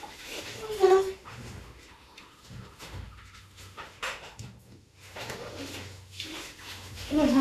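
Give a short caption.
Close-up eating sounds: wet chewing and mouth noises, and fingers mixing and scooping rice on a steel plate, with many small clicks.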